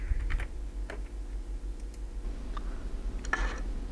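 Computer keyboard keys and mouse clicks: a handful of separate, scattered clicks as a number is typed in and a button is clicked.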